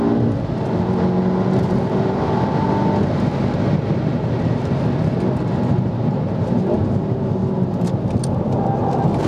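Manual MK7 Volkswagen Golf R's turbocharged 2.0-litre four-cylinder engine running hard under load, heard from inside the cabin, with a short break about half a second in as a gear change is made.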